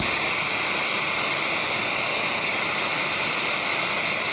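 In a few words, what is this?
gas torch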